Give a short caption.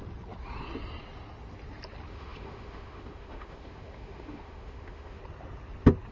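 Water and wind noise around a small boat sitting on calm water.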